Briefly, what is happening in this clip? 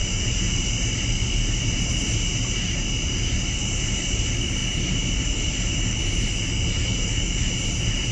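Steady chorus of crickets, an even high-pitched trill.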